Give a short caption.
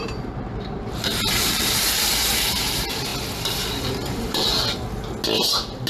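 A metal ladle stirring and scraping sauce in a wok.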